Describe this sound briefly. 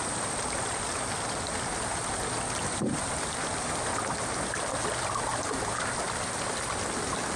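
Light rain falling on a slow brown river: a steady hiss of drops on the water with scattered faint ticks.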